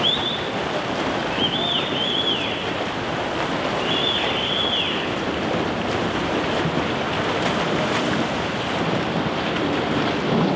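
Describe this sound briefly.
Steady splashing and churning of water from several swimmers swimming butterfly, with short high chirps now and then.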